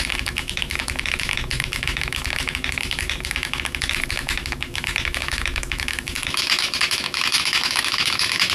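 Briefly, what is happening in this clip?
Fast, continuous typing on a Zoom65 mechanical keyboard with lubed Akko Jelly Silver linear switches in a polycarbonate plate with no PE sheet, making a dense clatter of keystrokes.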